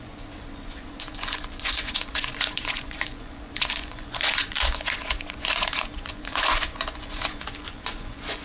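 Foil wrapper of a baseball card pack being torn open by hand and crinkling as the cards are slid out, in an irregular run of sharp crackles starting about a second in, the loudest about four and six seconds in.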